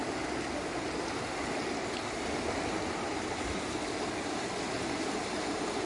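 Muddy floodwater swollen by heavy rain rushing fast and turbulent along a concrete drain channel, a steady, unbroken noise.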